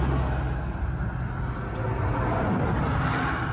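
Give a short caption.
Road vehicles passing by, two swells that build and fade.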